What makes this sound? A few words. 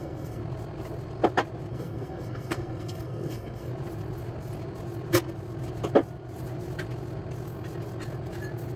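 kitchen machinery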